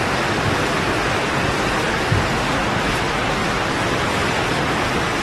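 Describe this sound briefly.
Steady rushing, hissing water noise.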